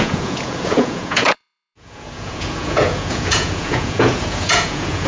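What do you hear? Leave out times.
Footsteps and small knocks in a quiet house, with the click and knock of a door being opened.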